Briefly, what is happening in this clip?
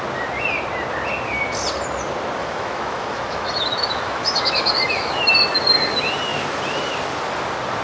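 Short, high-pitched chirps from young wrens at the nest box, coming in scattered groups over a steady background rush of noise.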